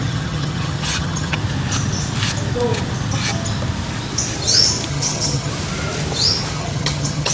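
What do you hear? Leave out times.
A knife blade chopping and shaving a hard green fruit.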